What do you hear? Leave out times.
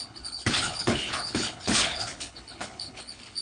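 Boxing gloves punching a teardrop-shaped heavy bag.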